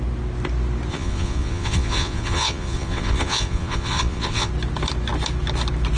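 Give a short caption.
Irregular plastic clicks and rubbing as a microfiber cloth scrubs the steering-wheel control buttons, over a steady low hum.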